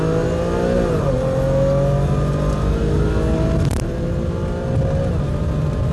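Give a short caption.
Audi 3.0T supercharged V6 idling at a stop.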